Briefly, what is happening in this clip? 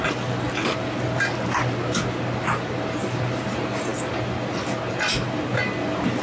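Kitchen prep sounds: scattered light clicks and knocks of utensils and dishes.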